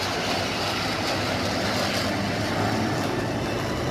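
Jet roar from a formation of four Blue Angels F/A-18 Hornet fighter jets flying past: a steady, loud rushing roar with a low rumble underneath.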